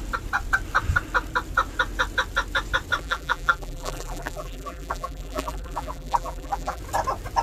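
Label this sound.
footsteps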